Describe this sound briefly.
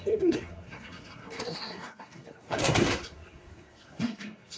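Domestic pigeons cooing.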